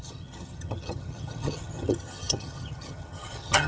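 Razor blade scraping old gasket material off the metal thermostat mounting surface of a Jeep 4.0L inline-six, in short irregular rasping strokes.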